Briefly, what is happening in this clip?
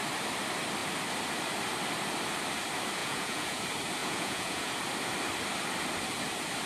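Honey Run Waterfall, a small cascade, falling over stepped rock ledges and splashing into a shallow pool: a steady, unbroken rush of water.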